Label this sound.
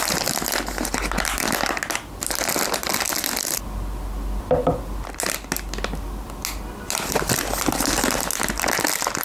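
plastic wrapper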